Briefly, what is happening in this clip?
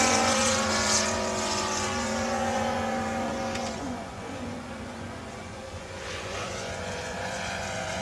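Saito 100 single-cylinder four-stroke glow engine on a model aerobatic plane running in flight, its pitch rising and falling as the plane manoeuvres and passes.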